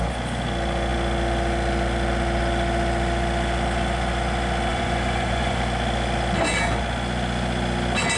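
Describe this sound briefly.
Bobcat S250 skid steer loader's diesel engine running steadily as the machine drives and works its bucket.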